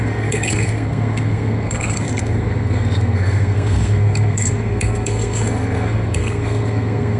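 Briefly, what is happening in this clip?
A metal fork clinks and scrapes on a ceramic dinner plate now and then.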